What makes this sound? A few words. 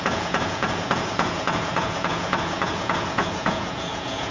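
power hammer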